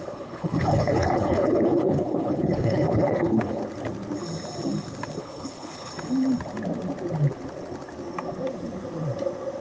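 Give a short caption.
A scuba diver's regulator breathing underwater in a slow cycle.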